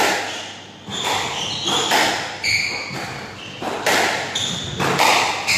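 Squash rally: rackets striking the ball and the ball smacking off the court walls, about one hit a second, echoing in the enclosed court, with short high shoe squeaks on the wooden floor between hits.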